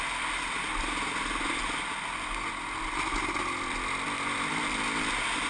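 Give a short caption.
Kawasaki KX500 two-stroke single-cylinder dirt bike running along a trail, its pitch rising and falling with the throttle, heard from a helmet camera over a steady rush of wind noise. A few brief knocks stand out.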